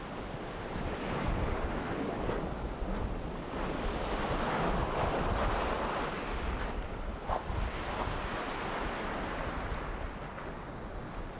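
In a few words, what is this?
wind and surf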